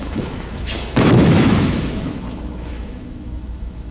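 A body landing on a tatami mat as the thrown partner hits the floor: one heavy thud about a second in, dying away over about a second, after a few softer knocks of feet on the mat.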